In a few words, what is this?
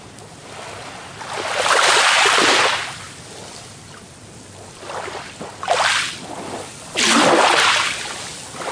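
ocean waves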